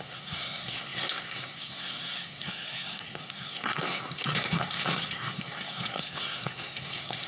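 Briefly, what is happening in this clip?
Mountain bike being ridden over a rough dirt trail: an uneven run of rattles, clicks and knocks from the bike jolting over bumps.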